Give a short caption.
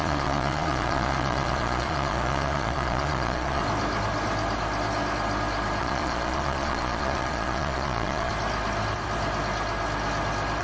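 1988 International F2554 dump truck's diesel engine running steadily, driving the PTO hydraulic pump as the barrel dump bed is raised on its rams.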